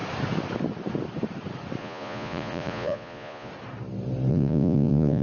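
Surf and wind noise rushing over the microphone on a beach, with a short chirp-like tone about three seconds in. About four seconds in it gives way to a steady low hum that rises in pitch near the end.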